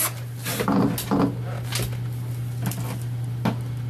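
A power drill boring into a plastic diesel container cuts off just after the start. Then come a few scattered light knocks and rubs as hands handle the hollow plastic container and a small fitting, over a faint steady low hum.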